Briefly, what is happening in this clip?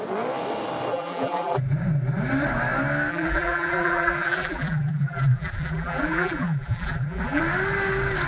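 Speedway sidecar engines racing on a dirt track. For most of the stretch one engine is heard up close, heavy and rumbling, its pitch rising on the straights and falling into the turns over and over.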